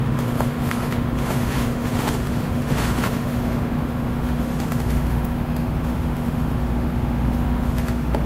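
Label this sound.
gravel rustle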